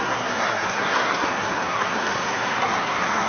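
Steady outdoor city street ambience: an even hiss of background noise, like distant traffic and wet-street rush, with faint scattered ticks.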